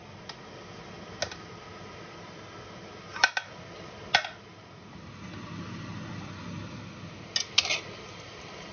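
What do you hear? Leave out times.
A spoon clinking and knocking against an aluminium pressure cooker pot as stew is stirred.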